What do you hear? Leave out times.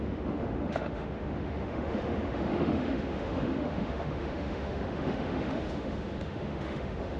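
Small waves washing against a rocky shore under wind rumbling on the microphone.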